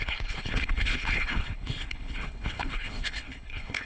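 Quick, irregular footsteps crunching on snow-covered lake ice, with heavy panting breath, as someone hurries on foot.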